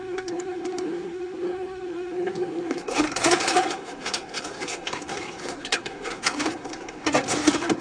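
Power supply unit being slid and fitted into a steel PC case: a run of rattling clicks and scrapes from about three seconds in until near the end, over a steady hum.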